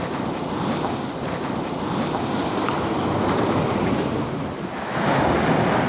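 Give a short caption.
Waves breaking and washing over a boulder-and-pebble shore.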